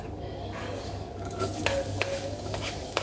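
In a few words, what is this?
frying food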